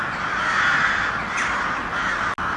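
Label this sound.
crow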